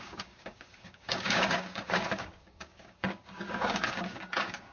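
Loose engine parts and wiring being shifted about by hand in a plastic crate, rattling and clicking in two main spells of about a second each, with smaller knocks between.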